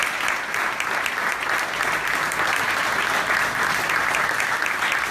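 A large audience applauding steadily, many hands clapping together without a break.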